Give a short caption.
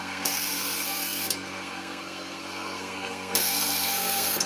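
Locally built ventilator running: a steady motor hum.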